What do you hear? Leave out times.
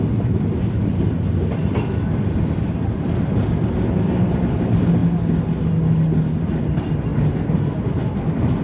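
71-605 (KTM-5) tram running between stops, heard from on board: a steady rumble of wheels on rails with a few faint knocks.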